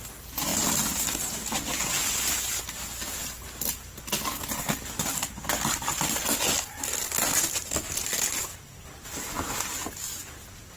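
Bubble-wrap mailer and packing plastic crinkling as it is handled and opened. This is followed by a run of sharp crackles and snaps, loudest midway, as a utility knife slits the taped cardboard box and its flaps are pulled open.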